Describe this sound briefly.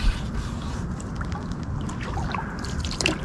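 Canoe moving over calm water along a marsh edge: soft swishes of water and a few knocks and scrapes against the hull.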